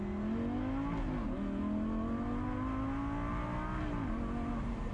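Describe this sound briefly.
Lamborghini Gallardo's V10 engine heard from inside the cabin, pulling under acceleration and cruising: its pitch climbs and drops back several times at the gear changes, holding steady in between.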